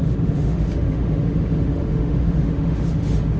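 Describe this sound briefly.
Sandpaper rubbed by hand along a wooden shovel handle in quick, even back-and-forth strokes.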